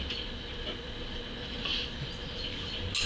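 Steady low background rumble and faint hum of room noise, with a single sharp click or knock about three seconds in.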